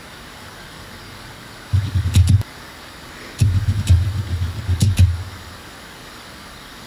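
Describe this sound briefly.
Real Techniques makeup sponge dabbed against the face to blend liquid foundation: three short spells of dull, low thumping with a few light clicks, separated by pauses.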